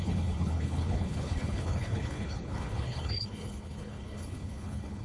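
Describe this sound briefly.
Steady low rumble of road traffic, with an engine-like hum held underneath.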